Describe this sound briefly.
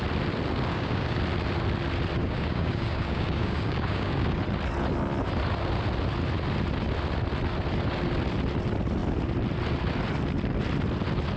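Heavy wind buffeting the microphone at highway speed, over the steady drone of a Kawasaki Ninja 400's parallel-twin engine cruising at an even pitch.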